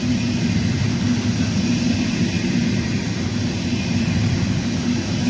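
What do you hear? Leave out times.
Intermodal freight train of pocket wagons loaded with semitrailers rolling past at close range: a steady, even rumble of wheels on the rails.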